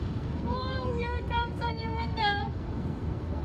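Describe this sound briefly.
Automatic car wash heard from inside the car: a steady rush of water spray and cloth brushes rubbing over the windows and body.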